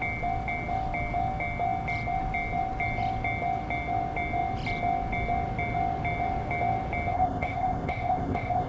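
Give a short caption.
Tobu Railway electric train approaching and passing.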